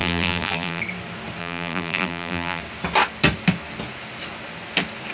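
Sheet-metal top cover of a Dahua DVR knocking and clicking against the recorder's chassis as it is handled and lifted off: about eight sharp knocks at irregular intervals, the loudest a little over two and a half seconds in.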